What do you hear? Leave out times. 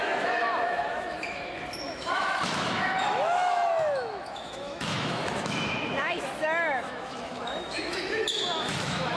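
Volleyball rally on a hardwood gym floor: sneakers squeaking in short curving chirps, the ball struck and bouncing with sharp knocks, and players shouting calls.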